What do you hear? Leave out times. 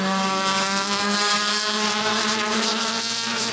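Several open-cockpit sports-prototype race cars running at racing speed, engines at high revs, their pitch climbing through the gears and stepping down at each upshift.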